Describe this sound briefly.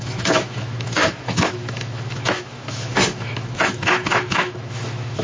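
Kitchen knife slicing peeled mangoes held in the hand over a plastic cutting board: a run of sharp, irregular cutting clicks and knocks, often several in quick succession, over a steady low hum.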